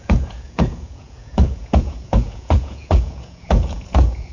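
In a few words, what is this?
knocking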